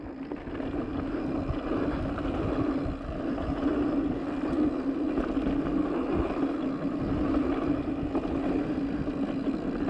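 Mountain bike rolling fast down a dirt trail: the knobby tyres run over the ground with a steady hum under a rough rush of wind on the microphone and small bumps and rattles.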